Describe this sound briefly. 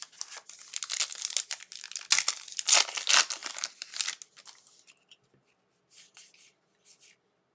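Trading card pack wrappers being torn open and crinkled in three long spells.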